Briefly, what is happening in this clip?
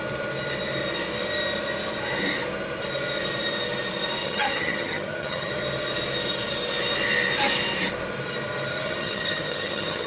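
Meat band saw running steadily with a constant motor hum while its blade cuts through the bone of a dry-aged beef porterhouse section.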